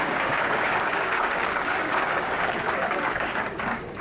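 Audience applause after a joke, a steady spread of clapping that dies away near the end.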